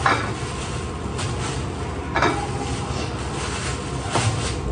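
Oil sizzling steadily in a frying pan, with a plastic bag crinkling a few times as frozen lumpia shanghai are pulled out of it.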